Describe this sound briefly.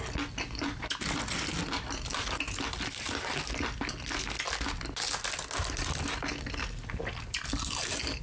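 A person chewing mouthfuls of rice and side dishes from a convenience-store lunch box, wet mouth sounds with many small clicks throughout.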